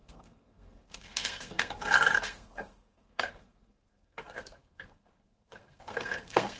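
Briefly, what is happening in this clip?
Hard plastic parts of a Penn Plax turtle basking pier clicking and clattering as they are handled and fitted together, in scattered clicks and a few short clattering bursts.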